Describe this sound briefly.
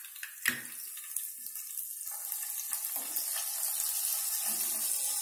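Curry leaves sizzling in hot oil in an aluminium kadai.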